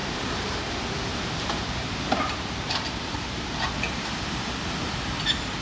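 Steady rushing background noise with a handful of light clicks and taps from hand tools working on a car's rear brake; the sharpest tap comes about two seconds in.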